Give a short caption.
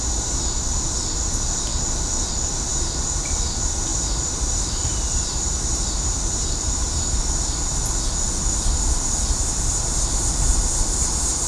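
Dusk insect chorus: a dense, pulsing high trill.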